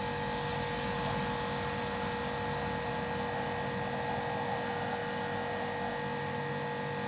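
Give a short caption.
Kärcher HD 5/15 C electric pressure washer running under load, its motor and rebuilt pump giving a steady whine, with the hiss of the high-pressure water jet swelling and fading over it.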